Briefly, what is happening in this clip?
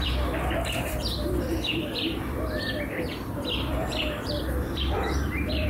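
Many small birds chirping at once, a dense chorus of short, quick calls, over a faint low rumble.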